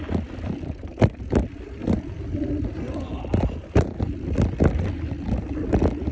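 Mountain bike riding fast down a dirt trail: steady rumble of the tyres on dirt, with frequent sharp knocks and rattles from the bike as it hits bumps and rollers.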